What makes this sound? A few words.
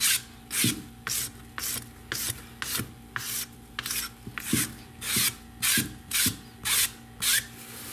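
scrubbing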